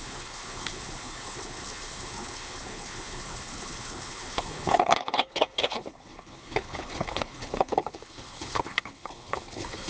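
Steady hiss of background noise, then, about four and a half seconds in, irregular knocks and rubbing as the camera is picked up and repositioned against the perforated metal of the VEX robot frame.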